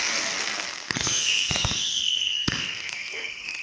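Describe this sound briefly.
Three Stinger American Soldier 25-shot 500-gram fireworks cakes firing together.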